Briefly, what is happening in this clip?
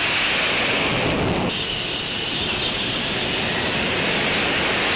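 AV-8B Harrier II's Pegasus turbofan at high power for a short takeoff roll: a loud, steady rush of jet noise with a high wavering whine on top.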